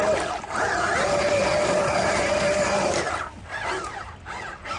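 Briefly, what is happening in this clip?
Small electric motor of a radio-controlled model machine whining at a steady pitch in two runs.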